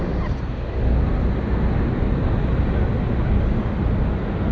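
Tour boat under way on the river: a steady low rumble of the boat with rushing air and water, growing a little louder about a second in, with wind noise on the microphone.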